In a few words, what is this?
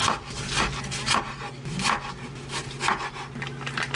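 kitchen knife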